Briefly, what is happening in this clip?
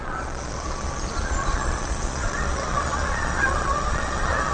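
A flock of birds calling over and over, many short overlapping calls.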